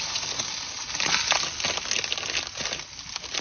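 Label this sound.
sizzling meat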